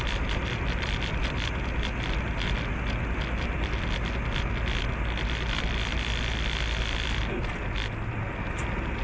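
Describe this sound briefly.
Inside the cab of a semi-truck cruising down a highway: a steady engine drone with tyre and road noise.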